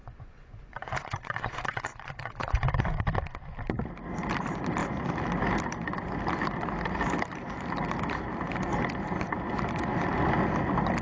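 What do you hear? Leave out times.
Heavy rain and hail pelting down on a camera set out on the truck, a dense hiss packed with sharp ticks.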